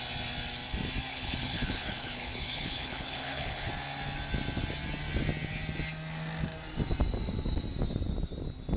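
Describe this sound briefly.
Semi truck fire crackling and popping.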